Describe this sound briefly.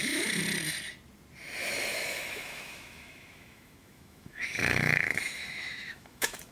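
A person snoring.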